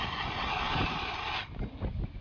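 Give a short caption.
Handheld gas soldering torch hissing in two bursts.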